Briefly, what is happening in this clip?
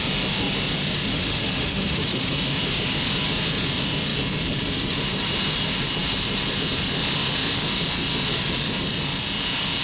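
Million-volt spark-gap Tesla coil firing: a loud, steady hissing buzz from its spark gap and the arcs discharging into the pyramid and the sphere above.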